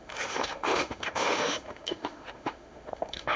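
Close-miked eating: a mouthful of kimchi ramen being bitten and chewed, loudest in the middle second or two, with a few sharp wet clicks near the end.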